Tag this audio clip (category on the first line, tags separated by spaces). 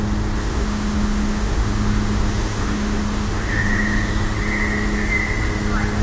Soundscapes > Nature
meadow raspberry-pi field-recording